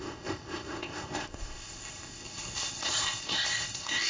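Cheese rasping on a stainless box grater for the first second and a half. Then diced cured pork sizzles in its own rendered fat in a pan, with no oil added, while a utensil stirs and scrapes it in two louder bursts near the end.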